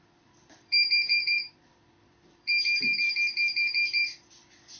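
CNY E900 embroidery machine's control-panel beeper: rapid high beeps, about five a second, as its touch-screen scroll keys are pressed. A short run comes about a second in and a longer one starts just before the three-second mark.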